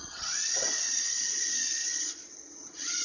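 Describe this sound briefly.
LEGO Mindstorms EV3 robot's electric motors driving its rubber tracks: a high gear whine that rises in pitch as each run starts.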